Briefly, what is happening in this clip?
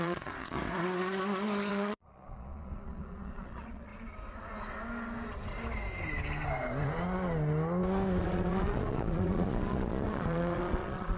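Rally cars driven hard through tight bends, in three separate passes: the engines rev up and down through gear changes, dropping as they slow into a hairpin and climbing again as they pull away.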